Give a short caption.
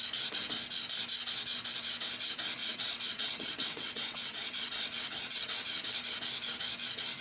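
Steel knife blade held in a General sharpening jig, rubbed in quick, even back-and-forth strokes on a coarse DMT diamond plate: a steady rasping scrape, raising a burr on the edge.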